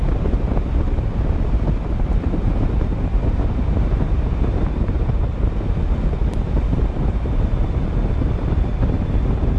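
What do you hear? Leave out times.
Car driving along a gravel road at about 60 km/h: a steady rumble of tyres on loose gravel with engine and wind noise.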